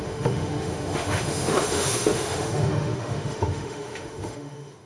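Modern low-floor articulated tram (a Budapest Siemens Combino) rolling past at close range: steady wheel-on-rail rumble with a thin squeal and a few sharp clicks from the wheels. The sound cuts off suddenly near the end.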